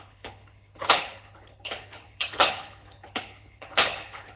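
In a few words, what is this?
metal shrinker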